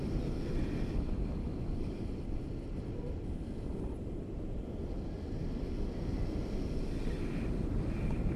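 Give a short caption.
Wind buffeting the camera's microphone in paraglider flight: a loud, steady rush with most of its weight low down, and a faint thin high tone that comes and goes.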